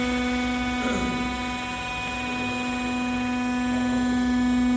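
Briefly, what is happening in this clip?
The lifting drive of a GFJ-22KW high-speed mixer humming steadily as the mixer head rises.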